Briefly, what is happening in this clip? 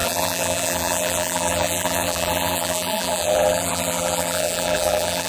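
Backpack brush cutter fitted with a steel blade, its small engine running steadily at high speed while cutting dry, dead grass, the pitch wavering briefly a few times as the blade takes load.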